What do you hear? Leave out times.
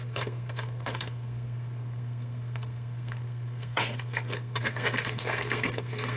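Paper banknotes and a paper cash envelope being handled.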